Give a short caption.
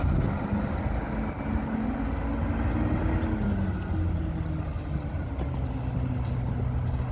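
Mack GU garbage truck's diesel engine running.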